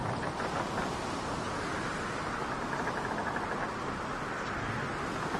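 Storm at sea heard from aboard a boat: a steady, dense rush of wind, breaking waves and rain.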